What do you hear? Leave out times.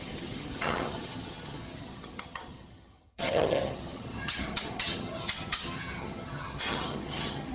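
Food sizzling on a large flat Mongolian barbecue griddle while a cook stirs and turns noodles and vegetables with long metal paddles.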